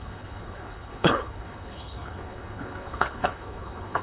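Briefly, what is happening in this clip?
Scattered short clicks and knocks as hands and tools work on parts in a car's engine bay.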